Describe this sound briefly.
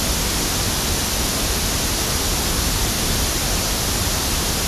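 Steady, unbroken pink-noise test signal from a loudspeaker, picked up by an Audix OM7 dynamic microphone.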